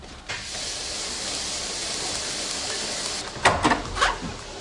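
A steady hiss for about three seconds that stops sharply. It is followed by a few sharp clacks of the front door's letterbox flap as post drops through.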